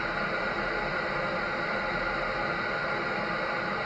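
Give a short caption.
Clothes dryer running: a steady whir and hiss with a few held tones, unchanging throughout.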